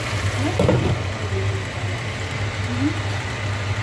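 Chicken drumsticks frying in oil in a pan, with a steady low hum underneath and one sharp knock about a second in.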